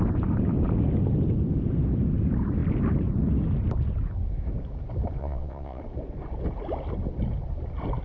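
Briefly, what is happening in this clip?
Wind buffeting the microphone on a small outrigger fishing boat at sea, with water sloshing against the hull.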